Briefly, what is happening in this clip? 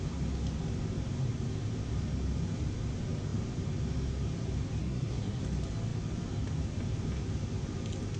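Steady, loud rumbling noise with a hiss over it, running without a break, and a few faint clicks.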